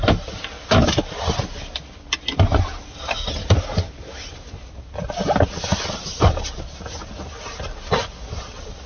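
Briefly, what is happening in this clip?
Irregular thumps, knocks and rustles as folding foam mattress pads and bags are handled and shifted inside a minivan's cabin.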